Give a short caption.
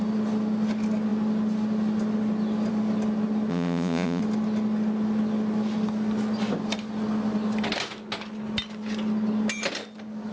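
A steady low machine hum, with clinks and knocks of steel pieces and tools being handled on a steel welding table.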